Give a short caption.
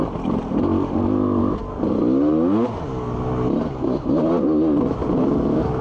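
TM 300 two-stroke enduro motorcycle engine, revving up and dropping back again and again as the bike accelerates and backs off along a rough dirt trail.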